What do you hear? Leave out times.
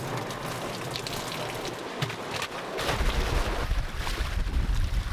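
Laundry water splashing as it is poured out of a plastic bucket.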